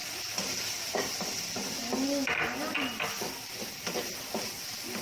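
Chicken and mushroom pieces sizzling in a frying pan while a spatula stirs and scrapes them. Several clacks of the spatula against the pan come through; the loudest are a little past two seconds in and about two and a half seconds in.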